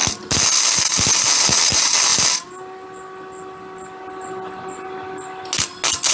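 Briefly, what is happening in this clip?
MIG welder arc crackling as scrap steel is welded onto a rusted truck cab mount.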